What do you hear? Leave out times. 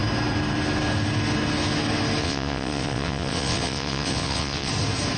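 INDEX G200 CNC lathe running inside its enclosure: a steady machine hum, with coolant spraying against the guard window.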